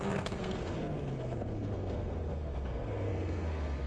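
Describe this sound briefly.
Turbocharged Mazda Miata four-cylinder heard at the tail of its old exhaust (stock piping into a Jackson Racing muffler) while driving.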